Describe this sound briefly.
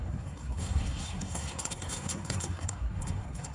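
Plastic basket-weaving wire being pulled and knotted by hand: the strands rub and click against each other in many small, irregular ticks, over a low rumble.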